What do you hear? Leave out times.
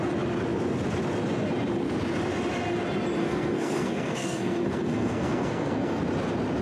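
Steel wheels of double-stack intermodal well cars rolling over the rails as a freight train passes close by: a steady, loud rolling noise with a constant tone running through it and a few sharp clicks.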